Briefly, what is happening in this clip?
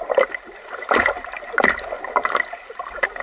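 Water splashing and slapping against a surfboard as a child lying on it kicks her feet, in irregular sharp splashes over a steady wash of choppy water.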